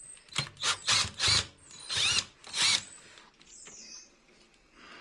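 Cordless drill-driver backing a screw out of a washing machine's frame, in several short bursts of a rising motor whine.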